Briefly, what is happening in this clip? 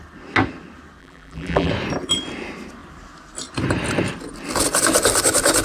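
Small wire brush scrubbing acetone-softened white primer off a 1/64 scale model truck cab held in pliers, in bursts of quick back-and-forth strokes with short pauses between.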